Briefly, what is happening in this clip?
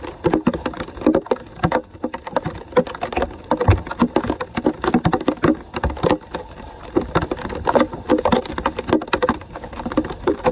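Floodwater splashing and gurgling as it pours down through a partly cleared street storm-drain grate, a dense, irregular run of splashes.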